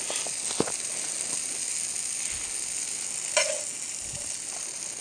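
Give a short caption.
Stir-fried vegetables sizzling steadily in a hot non-stick frying pan, with a few sharp clinks of a metal spoon against the pan and plates as they are served out.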